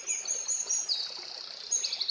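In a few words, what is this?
birds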